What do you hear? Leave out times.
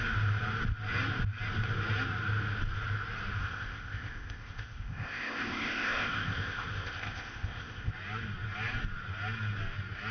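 Race snowmobile engine under full racing load, repeatedly revving up and easing off as it goes round the track. The sound drops out briefly several times where the throttle is closed.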